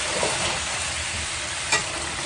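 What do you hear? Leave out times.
Chicken pieces frying and sizzling in oil in a metal pan, with a spoon scraping and clicking against the pan as it is stirred.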